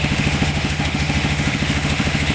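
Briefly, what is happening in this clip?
Sawmill bandsaw running steadily with its blade cutting lengthwise through a teak log.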